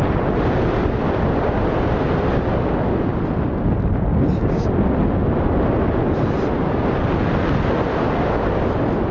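Loud, steady wind noise from the airstream rushing over the microphone of a camera mounted on a model aircraft in flight.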